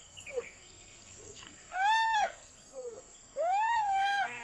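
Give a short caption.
Goat bleating: three loud, high calls that rise and fall, the last held longer and ending in a wavering tail.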